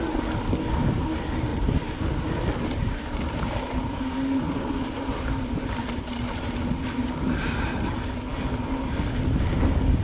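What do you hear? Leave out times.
Mountain bike ridden along a dirt singletrack trail: tyre rumble with frame and drivetrain rattle.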